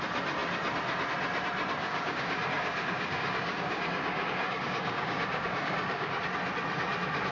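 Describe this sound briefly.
Steam locomotive working hard as it hauls a train of passenger coaches past, its exhaust and the wheels on the rails heard together.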